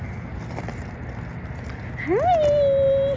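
A single high-pitched vocal call about two seconds in: the voice slides quickly upward, then holds one high note for about a second before stopping, over a steady low outdoor rumble.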